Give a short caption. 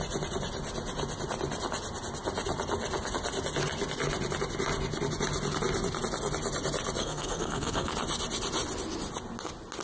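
Plastic scraper rubbing steadily over vinyl decal transfer paper, pressing the decal down onto the mixer body.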